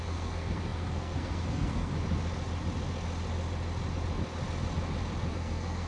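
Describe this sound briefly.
Heavy dump truck's diesel engine running steadily with a constant low hum while its hydraulic hoist holds the bed tipped up to dump dirt.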